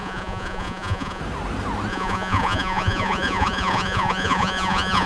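Emergency-vehicle siren in a fast yelp, its pitch swooping up and down about three times a second, fading in and growing louder over a low traffic rumble.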